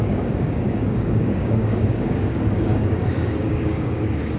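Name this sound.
traffic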